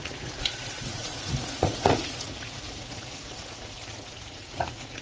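Hot oil sizzling quietly in a frying pan of fried flour dumplings, with a few light clicks and crackles, the strongest about two seconds in.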